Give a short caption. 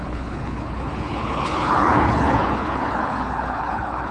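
Roadside traffic noise by a highway: a steady low rumble.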